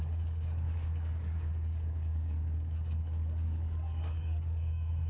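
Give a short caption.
Race car's engine heard loud from inside the cockpit, running at a steady idle with a deep, even drone.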